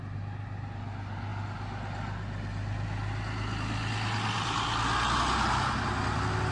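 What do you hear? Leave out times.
Vintage diesel city bus driving past slowly, with a steady low engine hum.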